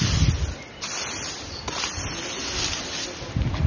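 Dry, sun-cured cut grass and weeds rustling crisply as a metal hand tool rakes through the pile in a few strokes. The crisp sound is the sign that the grass is fully dry and ready to burn.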